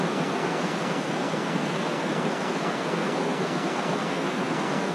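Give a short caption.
Mountain stream tumbling over rocks and a small cascade close by: a loud, steady rush of white water.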